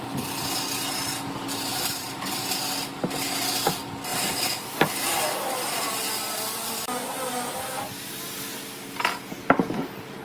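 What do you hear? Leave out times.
Pencil scratching along pine boards and a steel square sliding and tapping on the wood while the boards are marked out, in stretches of scratchy strokes with a few sharp taps, over a steady background hum.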